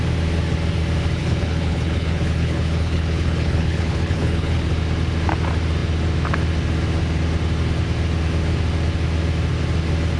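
Piper PA-28-161 Warrior's four-cylinder Lycoming O-320 engine and propeller droning steadily in cruise, heard from inside the cabin. Two brief faint blips come about five and six seconds in.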